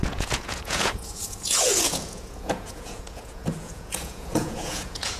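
A strip of masking tape pulled and torn off the roll, a short rasp about one and a half seconds in. Around it come faint clicks and taps of hands handling a hard plastic tool case.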